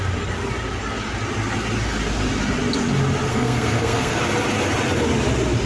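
Steady low engine rumble, with a small click about two and a half seconds in.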